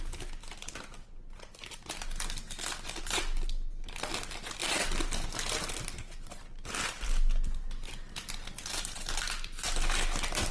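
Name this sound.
card pack wrapper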